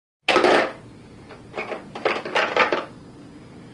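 Hard plastic toys clattering and knocking together: a loud burst about half a second in, then a few shorter rattling bursts until about three seconds in.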